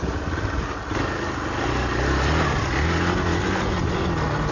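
Hero Xpulse 200's single-cylinder engine running at low speed on a rough dirt climb, its pitch wavering as the throttle is worked, under a steady rush of noise.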